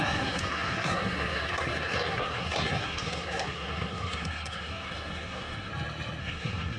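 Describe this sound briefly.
John Deere farm tractor's diesel engine running steadily under load as it pulls a disc plough through dry soil, with a few sharp knocks.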